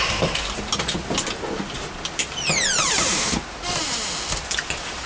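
Small plastic kit parts clicking and rattling in the hands as they are fitted together, with a brief falling swish about two and a half seconds in.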